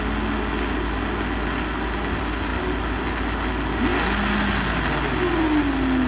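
Small geared DC motor running, driving a cardboard RC front axle through a bamboo-chopstick driveshaft with universal joints. The hum is steady. About three and a half seconds in, a louder rush comes in, and near the end the hum slides lower in pitch.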